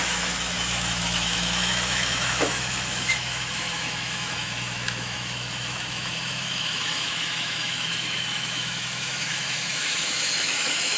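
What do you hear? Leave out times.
Log truck engine running at idle, its low note shifting in pitch several times.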